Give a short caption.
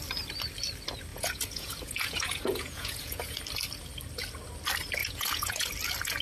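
Many small, irregular splashes and wet flicks of water: a dense crowd of fish thrashing in very shallow water.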